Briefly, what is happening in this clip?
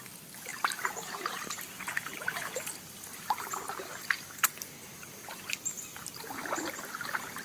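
Kayak paddles dipping and pulling through calm river water.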